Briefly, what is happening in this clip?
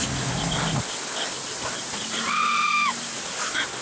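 Steady chirring of night insects.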